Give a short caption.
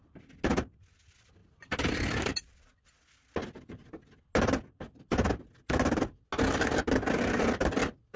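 Hammer-and-dolly work on the steel fender of a 1936 Chevy truck: runs of quick metal-on-metal hammer blows alternating with longer scraping strokes across the panel, as the dents are bumped and worked flat.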